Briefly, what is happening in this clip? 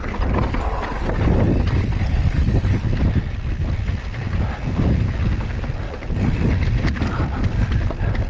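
Mountain bike being ridden over a dirt and rock trail.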